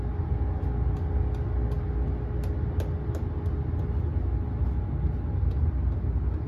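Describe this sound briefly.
Shaving brush swirling lather over the face: soft brushing with scattered small clicks and crackles of the lather, over a steady low hum.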